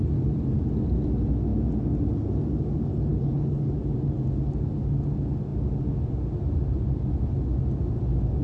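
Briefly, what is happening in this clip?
Cabin sound of an ATR 42-500's twin turboprops: a steady low propeller drone on short final.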